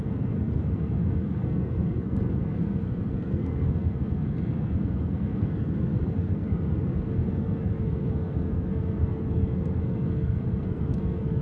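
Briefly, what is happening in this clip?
Steady cabin noise of an Airbus A319 on approach, heard from a window seat over the wing: a low rumble of the engines and airflow, with a faint hum that fades in and out.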